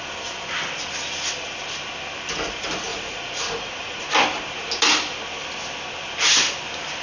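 Hard drive trays being handled and pushed into the bays of a Synology DS1522+ NAS: a few short clicks and knocks, three louder ones between about four and a half and six and a half seconds in.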